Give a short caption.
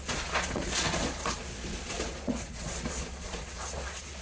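Brown kraft packing paper crinkling and tearing as it is pulled apart by hand, an uneven run of rustles and rips.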